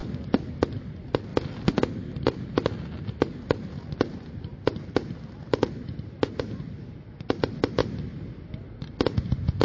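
Fireworks display: aerial shells bursting in a rapid, irregular series of sharp bangs, about two or three a second, over a continuous low rumble, with a quick cluster of bangs near the end.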